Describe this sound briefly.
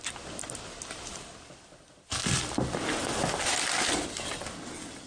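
Footsteps and handling noises: shuffling and rustling.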